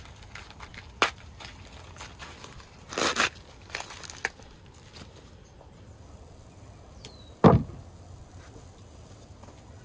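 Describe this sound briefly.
Husks being stripped from fresh ears of corn: scattered rustling and short tearing pulls as the leaves and silk come away.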